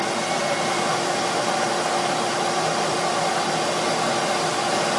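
Shop-Vac 12-gallon, 5.0 peak HP wet/dry vacuum running steadily at full speed: a rush of air over a steady motor hum. It reads about 84 dB(A) on a sound level meter held close, pretty loud.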